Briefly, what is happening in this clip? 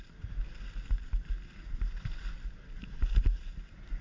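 Wind rushing over a body-worn camera's microphone while skiing downhill through fresh powder snow, with irregular low thumps and rumbles from the skis and turns.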